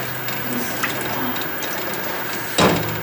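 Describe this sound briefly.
Cookware clatter and stirring: a spatula working through watery chickpea curry in a nonstick pot.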